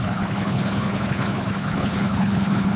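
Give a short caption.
Engine-driven water pump on a pontoon running steadily, pumping water out of a flooded pit.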